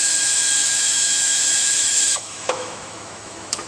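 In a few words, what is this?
air ratchet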